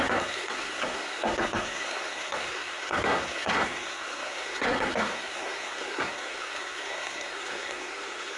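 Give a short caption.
Grated drumstick sizzling in oil in a pan, cooked in the oil alone without water.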